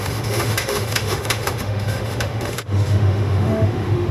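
Wire whisk clicking and scraping against a metal bowl while beating a liquid flan mixture, about four or five quick, irregular clicks a second, over a steady low hum. The clicking stops suddenly about three seconds in, leaving the hum.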